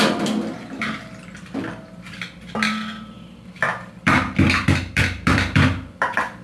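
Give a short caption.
Pestle pounding in a mortar, crushing seasoning for chicken.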